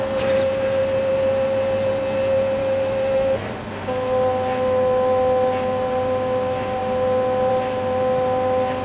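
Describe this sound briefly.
Two small stepper motors driven by A4988 stepper drivers, running continuously with a faint, steady whine.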